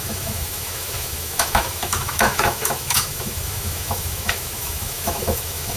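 Short sharp clicks and ticks of a hand screwdriver driving a neck screw into a Dean Razorback guitar's body, several in a quick cluster about one and a half to two and a half seconds in and a few fainter ones later, over a faint low hum.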